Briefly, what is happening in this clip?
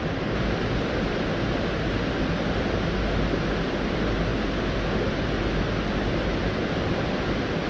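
River water rushing over a shallow, rocky riffle: a steady, even roar of flowing water.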